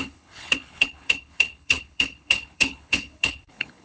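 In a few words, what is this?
hammer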